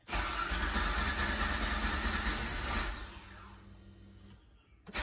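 DeLorean DMC-12's PRV 2.85-litre V6 engine starting up and running. It comes in suddenly about half a second in, drops to a lower level past the halfway point, cuts out briefly near the end and comes back loud.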